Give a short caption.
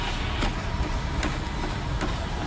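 Gym treadmill running with its belt and motor noise, and the regular thuds of feet striking the deck as someone jogs on it.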